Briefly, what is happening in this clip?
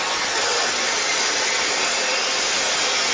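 A 14-inch saw with a Diablo carbide-tipped metal-cutting blade cutting through steel.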